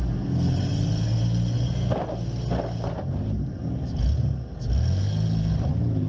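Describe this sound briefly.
Demolition derby minivan's engine, heard from inside the stripped cabin, revving up and easing off several times as the van manoeuvres.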